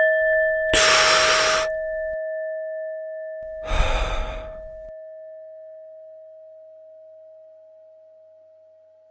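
A single struck chime rings out and slowly fades away. Over it a person takes a deep breath in about half a second in, then lets it out as a sigh about three and a half seconds in.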